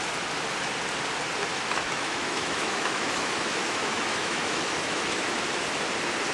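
Heavy rain pouring down on a gravel driveway and wooden porch: a steady, even hiss.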